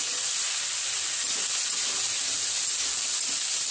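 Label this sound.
frying food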